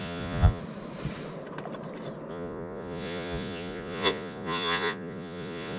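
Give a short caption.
Spoons and dishes clinking and scraping now and then, with a few short rustles in between, as food is served and eaten.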